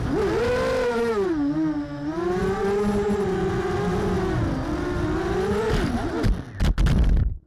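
The four brushless motors and propellers of a ZMR 250 mini quadcopter whining loudly as it flies, the pitch rising and falling with the throttle, heard from the camera on board. About six and a half seconds in, a few sharp knocks as the quad crashes into the road, and then the sound cuts off.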